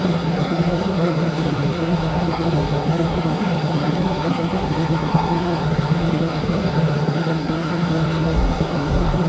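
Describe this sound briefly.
A small electric motor running steadily with a low hum and no break.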